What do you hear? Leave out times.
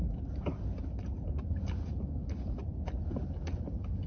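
A person chewing a mouthful of glazed doughnut topped with red sugar: soft, scattered mouth clicks over a low steady hum.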